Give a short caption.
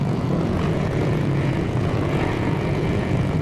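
Enduro dirt bike engines revving up and down as the riders ride the off-road course.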